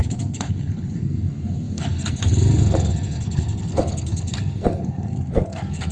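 Trail motorcycle engine being started and running, its note swelling and easing unevenly, with a few sharp clicks over it.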